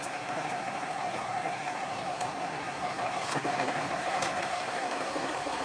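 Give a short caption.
Fire engine idling with a steady drone and a held tone.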